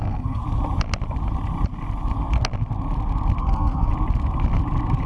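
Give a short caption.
Wind buffeting and road rumble on a bicycle-mounted action camera riding at race speed in a pack of road bikes: a loud, steady low rumble, with scattered sharp clicks from jolts in the road.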